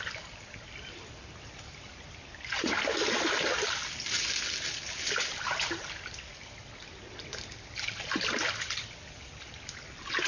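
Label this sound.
water splashing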